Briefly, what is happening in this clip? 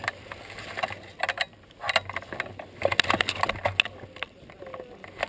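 Airsoft M249 SAW replica rattling and clicking as it is carried at a walk, picked up by a camera mounted on the gun.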